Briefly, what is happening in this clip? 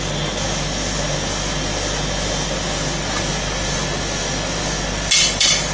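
A metal spatula tapping and scraping on a steel cold plate while blueberry rolled-ice-cream mix is spread thin.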